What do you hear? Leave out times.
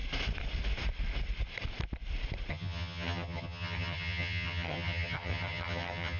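Summer bobsled on wheels running at speed down a concrete bobsled track: a loud, continuous rumble and rattle from the sled, with many sharp knocks and jolts through the curves and wind rushing over the onboard camera.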